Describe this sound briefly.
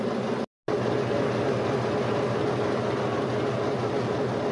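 Stationary engines running with a steady mechanical clatter, heard as a run of short clips. Each clip is cut off by a brief gap of silence.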